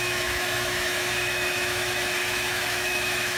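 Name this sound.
hair dryer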